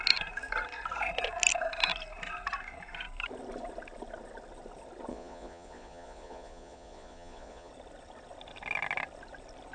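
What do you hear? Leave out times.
Moving water heard underwater, muffled through the camera's housing.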